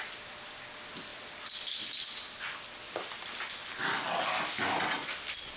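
A Yorkshire terrier and a miniature schnauzer play-fighting over a plush toy: growls and scuffling, loudest about four seconds in.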